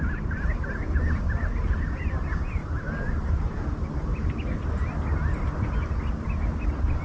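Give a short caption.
Waterfowl at a pond calling.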